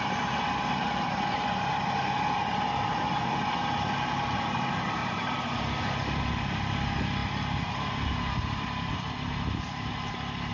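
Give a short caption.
Kubota B2741 compact tractor's three-cylinder diesel engine running steadily under load while pulling a rotary tiller through the soil, growing fainter as the tractor moves away.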